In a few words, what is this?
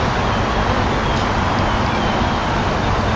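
outdoor ambience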